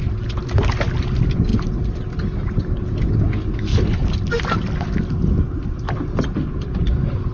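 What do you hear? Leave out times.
Wind on the microphone and water lapping against a fishing boat's hull as it drifts, with a faint steady hum underneath and a few light knocks and clicks scattered through.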